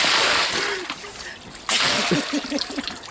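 A bucket of water thrown over a person and splashing onto him, followed by a second, shorter splash about one and a half seconds in.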